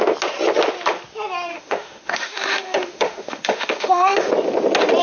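Young children's voices mixed with many sharp clacks, two or three a second, of hockey sticks knocking on a hard garage floor.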